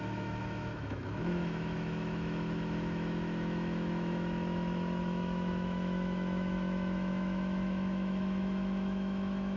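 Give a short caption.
Kawasaki Ninja 400's parallel-twin engine through its stock exhaust, running steadily at cruise.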